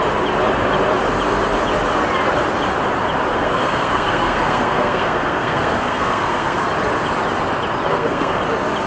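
City street traffic: the steady hum of a city bus and cars passing, with a short high chirp repeating about twice a second.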